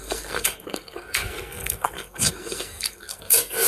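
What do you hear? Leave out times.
Close-miked eating sounds: crunchy chewing and biting of fresh cucumber and tomato salad and hot-smoked red perch, with many short sharp clicks and a few dull low thumps.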